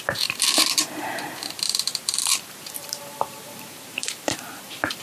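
Fingers handling a Sony a6100 mirrorless camera and its kit zoom lens close to the microphone: soft scattered clicks and two brief scratchy rubbing sounds in the first half, then a few faint taps.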